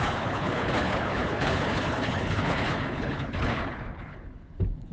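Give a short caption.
Car tyres running over the deck of a steel truss bridge, heard from inside the car.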